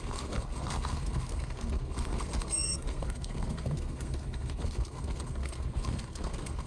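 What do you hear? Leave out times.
Mountain bike rolling downhill on a dirt road: tyres crunching over loose gravel with constant small rattles and knocks from the bike, over a steady low rumble of wind on the microphone.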